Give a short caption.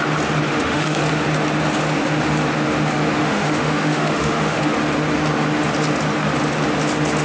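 Electric fans running: a steady hum under a constant rush of air.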